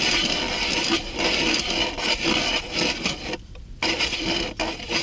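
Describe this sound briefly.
Hand-cranked ice auger boring through lake ice.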